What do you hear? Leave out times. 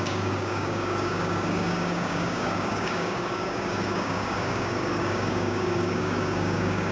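Bell backhoe loader's diesel engine running steadily.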